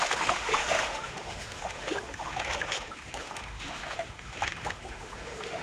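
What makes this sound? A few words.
waves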